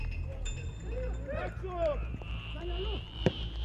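Distant shouts and calls of footballers and coaches across a training pitch, with one sharp thud of a ball being struck about three and a half seconds in, over a steady low rumble.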